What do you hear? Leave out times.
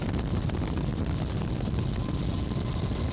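Freight locomotive air horn sounding two long blasts.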